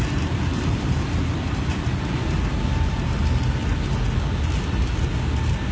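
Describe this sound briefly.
Airliner cabin noise in flight: a loud, steady low rumble of engines and airflow heard from a window seat, with a faint steady whine above it.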